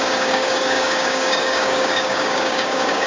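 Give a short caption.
Steady hissing rush of water spray from a pole-and-line tuna boat's sprinkler jets hitting the sea beside the hull, with a steady mechanical hum underneath.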